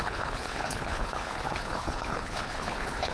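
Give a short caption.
Steady rain falling, an even patter with scattered sharper ticks of single drops.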